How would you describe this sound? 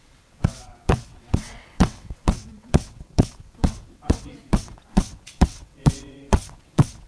Sound effects > Human sounds and actions
I use my notebook and rub my fist onto it but I used the back instead the front
notebook, sounddesign